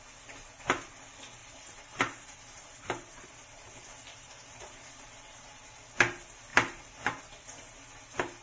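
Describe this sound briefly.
Chef's knife slicing eggplant on a white cutting board.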